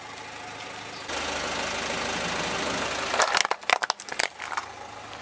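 A car idles while its tyre presses down on a plastic toy police car. A cluster of sharp cracks and crackles of the plastic giving way comes about three to four seconds in.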